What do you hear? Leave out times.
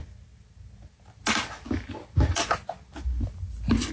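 Hands pressing a replacement laptop screen panel down onto double-sided tape in its plastic lid: scattered sharp clicks and taps.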